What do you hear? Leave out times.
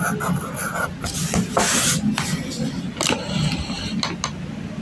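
Pencil scratching on workbook paper as a word is written in joined-up cursive letters, faint.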